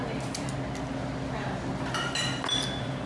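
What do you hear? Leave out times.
Small glass items clinking together, most likely the glass dropper knocking against its little glass bottle of orange blossom water as it is put away.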